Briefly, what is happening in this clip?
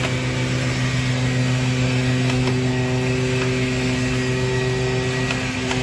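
Steady electrical mains hum, a low buzz with a stack of overtones, with a few faint clicks over it.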